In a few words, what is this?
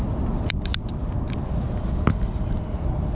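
rumble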